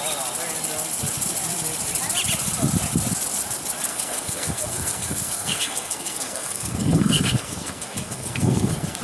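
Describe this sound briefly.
Steady hiss of water spraying from a sprinkler, with faint voices of people talking.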